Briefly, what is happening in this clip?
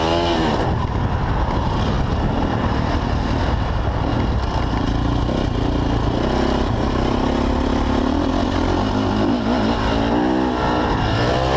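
Motocross dirt bike engine under race load, revving up and down hard with its pitch rising and falling again and again.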